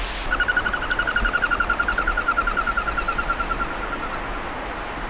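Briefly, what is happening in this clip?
Steady rush of river rapids.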